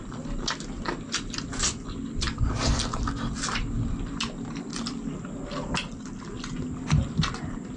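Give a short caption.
Close-miked mukbang eating: wet chewing, lip smacks and sharp mouth clicks as two people eat chicken sinigang and rice with their fingers.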